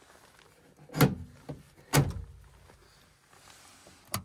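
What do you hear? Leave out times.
Lada Niva's interior fittings being worked by hand: a string of sharp clunks and clicks from the door trim, window crank, seat and boot-release lever.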